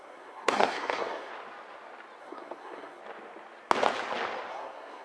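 Two loud fireworks bangs about three seconds apart from an aerial fireworks display, each trailing off in a long echo.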